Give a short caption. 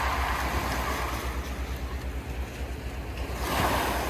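Small waves breaking and washing up a pebble beach, swelling and fading in four surges.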